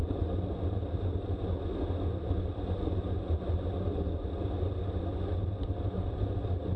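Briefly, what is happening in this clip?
Steady wind rush and road noise of a bicycle ridden at racing speed in a time trial, even and unbroken throughout.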